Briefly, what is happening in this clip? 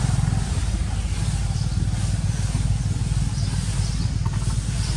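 Steady outdoor background noise.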